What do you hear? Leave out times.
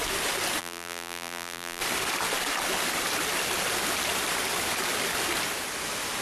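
Mountain stream rushing over rocks below a waterfall: a steady, even water noise.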